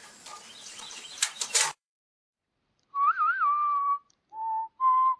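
A few sharp clicks over outdoor background noise, then, after about a second of silence, a person whistling four short notes: the first longer and wavering, the others steady and falling lower at the end.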